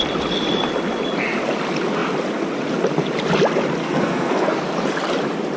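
Choppy river water rushing and splashing against an inflatable stand-up paddleboard as the paddle dips and pulls through it, with a couple of sharper splashes or knocks about three seconds in.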